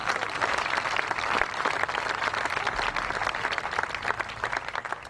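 Audience applauding, many hands clapping at once, the clapping thinning slightly toward the end.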